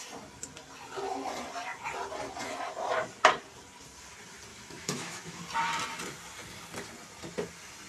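Kitchen utensil sounds: a metal spoon knocking and scraping in a cooking pan, with a sharp clack about three and a half seconds in as the loudest, another about a second later, and a brief pitched call about five and a half seconds in.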